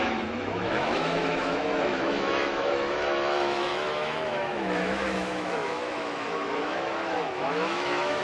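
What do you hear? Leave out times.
Winged sprint car V8 engine running hard around a dirt oval, its pitch repeatedly rising and falling as it accelerates and backs off through the laps.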